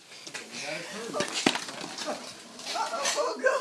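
Scattered voices and laughter of a family, with two sharp knocks about one and a half seconds in.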